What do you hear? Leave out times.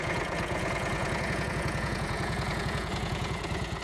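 A 1943 Harley-Davidson WLA's 45-cubic-inch flathead V-twin is kick-started.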